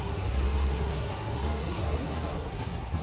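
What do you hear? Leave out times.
A coach bus's diesel engine running as the bus moves slowly, heard from inside the cab.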